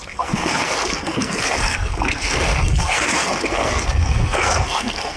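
Shallow lake water splashing and sloshing around a wading child's legs: an irregular rushing noise with a low rumble underneath.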